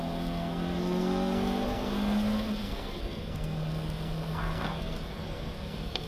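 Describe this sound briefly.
BMW 02's four-cylinder engine heard from inside the cabin at racing speed, revving up repeatedly and dropping back in pitch at gear changes and when easing off for corners.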